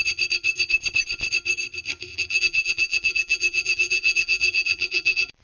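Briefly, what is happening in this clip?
Hand file rasping back and forth in the slot of a brass tsuba (sword guard) clamped in a vise, in quick, even strokes with a thin, high ring under them.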